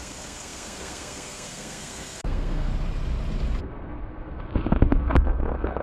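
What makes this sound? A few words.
broccoli crushing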